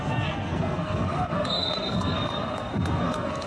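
On-field sound from a soccer pitch in a near-empty stadium: distant players' shouts, several sharp knocks, and a steady high whistle lasting about a second and a half near the middle.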